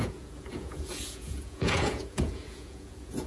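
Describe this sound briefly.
Hands handling a mug template and objects on a work table.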